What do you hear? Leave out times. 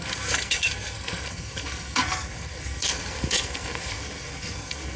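Metal spoon stirring field frog stir-fry with roasted peanuts in a hot wok: several sharp scrapes and clinks against the pan over the food sizzling.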